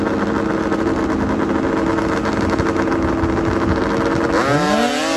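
Snowmobile engines running at the start line of a grass drag strip. About four and a half seconds in, one engine's pitch climbs sharply and levels off high as a sled launches down the strip.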